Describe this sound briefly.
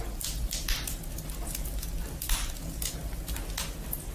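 Wood fire burning in a fireplace, crackling with irregular sharp pops of the firewood, a few of them louder, over a low steady rumble.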